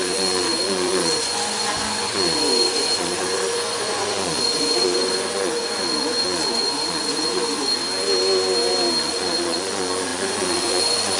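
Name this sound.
vacuum cleaner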